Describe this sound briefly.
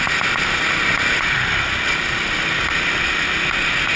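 Honda scooter in motion, heard from a handlebar-mounted camera: a steady rush of wind buffeting the microphone over the rumble of the ride, with frequent sharp ticks.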